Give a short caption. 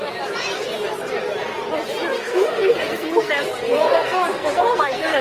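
Many voices of children and adults chattering at once in a large hall, with no single voice standing out.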